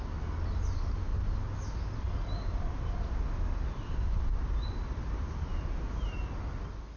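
Small birds chirping, short high calls scattered throughout, over a steady low rumble; the whole fades out near the end.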